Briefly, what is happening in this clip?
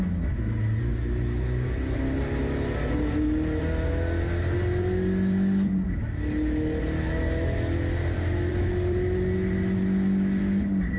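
Car engine accelerating hard up through the gears.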